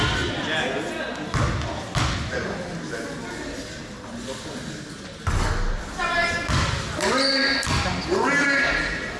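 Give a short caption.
Basketball game in an echoing gym: the ball bouncing on the court floor with scattered thuds, under the voices of players and spectators.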